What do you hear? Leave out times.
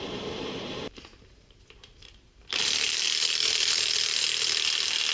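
Propane torch hissing steadily.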